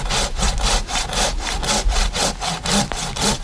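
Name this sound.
hand saw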